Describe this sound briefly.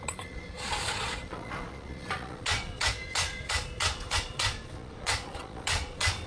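Hand hammer striking a steel truck clutch disc on a steel plate.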